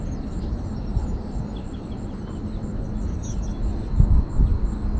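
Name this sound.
ambience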